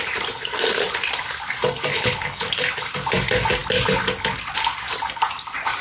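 Plastic agar-agar powder packets crinkling and rustling as they are shaken out over a steel pot of water, in quick irregular crackles.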